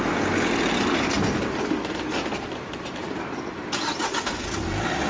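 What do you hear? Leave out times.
An Opel Zafira minivan taxi drives past close by and pulls away, its engine and tyres running over the street noise.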